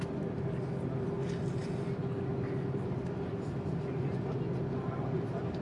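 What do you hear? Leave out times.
Steady cabin drone of an Airbus A330-200 taxiing, heard from a window seat: engines at low power and cabin air, with a constant hum at one pitch and no spool-up. Faint passenger voices sit under the drone.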